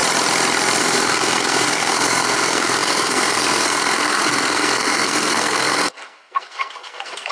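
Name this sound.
tractor engine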